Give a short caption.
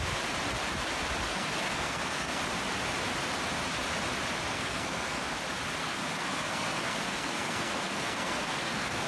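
Typhoon downpour with strong wind through the trees.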